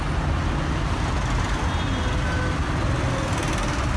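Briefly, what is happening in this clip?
Steady street traffic noise, a continuous low rumble of passing vehicles.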